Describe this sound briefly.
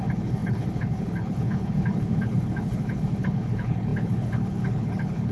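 Semi truck's diesel engine running steadily under way, heard from inside the cab.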